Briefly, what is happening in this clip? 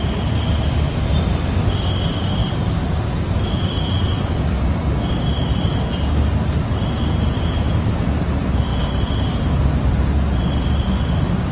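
Dense city road traffic, a steady low rumble.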